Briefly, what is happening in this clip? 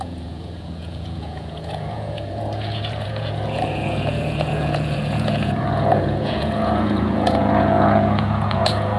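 A dog crunching and gnawing a raw venison rib bone.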